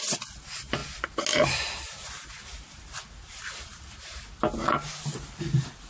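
Hands handling a tub of Yorkshire Grit abrasive paste and a paper towel: a few sharp clicks and knocks, the loudest about one and a half seconds in and another pair near five seconds, with soft rubbing and rustling between.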